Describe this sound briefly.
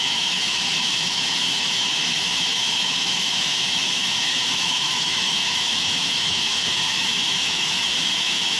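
Large band sawmill running and sawing through a walnut log: a loud, steady machine noise with a high whine and hiss that holds level throughout.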